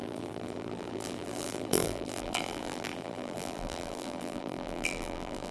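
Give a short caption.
Dishes being handled: four separate clinks of crockery or glassware being set down, the first the loudest, the later ones with a short ring, over a steady hum.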